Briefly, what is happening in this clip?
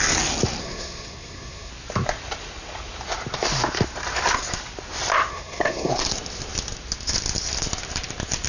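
Trading card packs being torn open and the cards handled.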